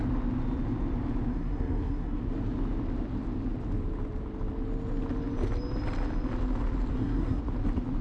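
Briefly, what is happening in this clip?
Apollo Explore electric scooter riding on city streets, heard from its handlebars: a steady rumble of wheels on the road and wind on the microphone, with a wavering motor whine.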